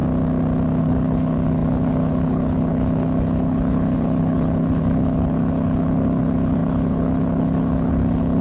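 Triumph Scrambler 1200 XC's parallel-twin engine and exhaust running at a steady highway cruise, loud and unbroken, with the engine pitch holding constant.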